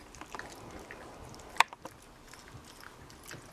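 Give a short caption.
Two-week-old Bernese mountain dog puppies mouthing and nuzzling each other, making scattered small clicks and mouth sounds.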